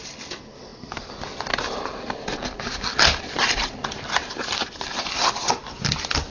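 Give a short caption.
A Panini Select 2013 football cardboard mini box being opened and its foil-wrapped card packs handled.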